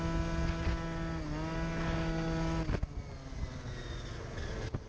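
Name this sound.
scooter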